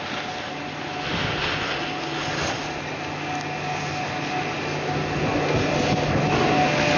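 Detachable quad chairlift running as the chair rides into the bottom station: a steady mechanical hum with rattling from the rope and wheels, growing louder near the end as the chair passes under the station machinery.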